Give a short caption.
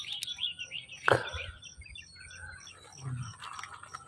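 Hands rustling through wet cabbage leaves, parting them.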